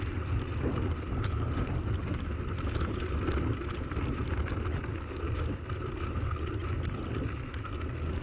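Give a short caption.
Wind buffeting the microphone over mountain bike tyres rolling on a dirt and gravel track, with frequent small rattles and knocks from the bike over rough ground.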